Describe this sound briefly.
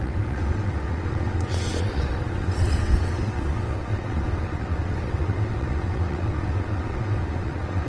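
Steady low rumble of background machine noise, like a running fan or air handler, with a few brief faint clicks scattered through it.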